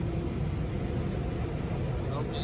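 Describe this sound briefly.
Automatic car wash machinery heard from inside the truck's cab.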